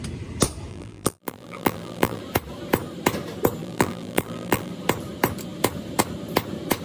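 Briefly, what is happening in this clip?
Sledgehammers beating red-hot truck leaf-spring steel on an anvil during hand forging.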